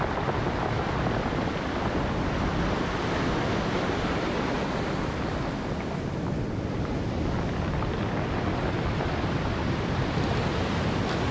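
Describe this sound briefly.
Ocean surf breaking and washing ashore in a steady rush of foam, with wind buffeting the microphone.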